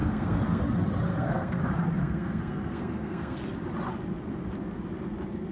Sound effects > Vehicles
final bus 25
hervanta, finland, bus